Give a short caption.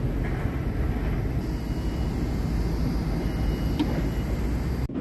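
Jet airliner's engine and airflow noise heard from inside the cabin as the aircraft moves on the ground, a steady loud rumbling roar with a thin high whine over it.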